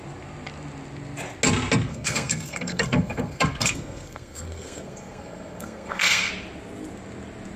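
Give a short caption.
The small steel key safe in a gun cabinet's base being shut and latched: a sharp metal clack.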